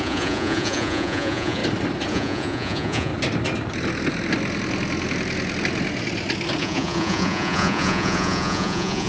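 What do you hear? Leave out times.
Diesel engines of a Mahindra Yuvo tractor and a JCB 3DX backhoe loader running under work, the engine note shifting up and down in pitch several times.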